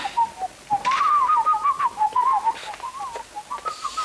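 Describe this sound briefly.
A person whistling a tune, its short notes hopping up and down within a narrow range, with scattered short knocks and scrapes alongside.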